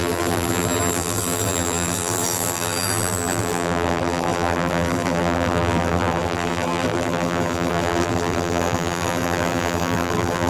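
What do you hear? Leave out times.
Autorack cars of a CSX freight train rolling past: a loud, steady rumble and rattle of steel wheels on rail.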